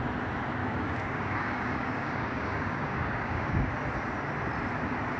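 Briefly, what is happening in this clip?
Steady hum of city traffic from the roads below, a continuous wash of many distant vehicles.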